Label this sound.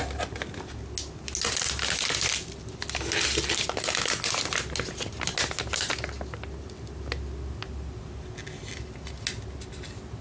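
plastic packet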